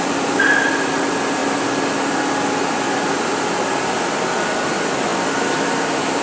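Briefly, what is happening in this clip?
Matsuura RA1 CNC vertical machining center running with a steady whirring hum.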